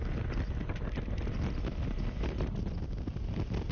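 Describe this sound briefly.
Heavy wind buffeting on the microphone of a Kymco Xciting 250i maxi-scooter being ridden, a steady, dense rush with the scooter's engine running underneath.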